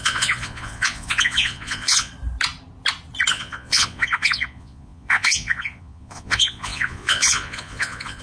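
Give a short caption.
Budgerigar chattering and warbling: quick runs of chirps, clicks and squawky notes in several bursts, with short pauses between them.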